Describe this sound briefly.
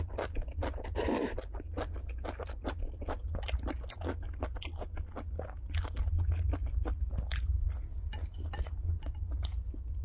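Close-miked chewing and crunching of food.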